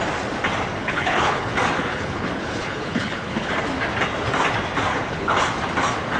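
Long freight train rolling slowly past, with its wagon wheels clicking and clanking irregularly on the rails over a steady rumble.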